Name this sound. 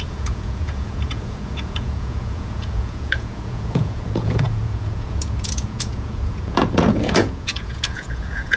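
socket wrench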